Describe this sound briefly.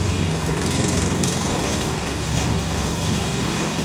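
Interior noise of double-decker bus WS116 on the move: the engine running under heavy rattling of loose panels and fittings.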